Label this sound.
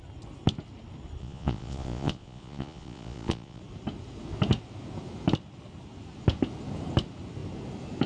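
fireworks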